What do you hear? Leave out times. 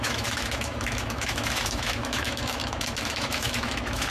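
Plastic instant-ramen packet crinkling and crackling in the hands as it is worked open, a dense run of small crackles.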